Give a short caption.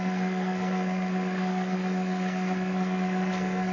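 Steady electrical hum from the TIG welding setup while a root pass is being welded on the pipe, one unchanging low tone with fainter overtones.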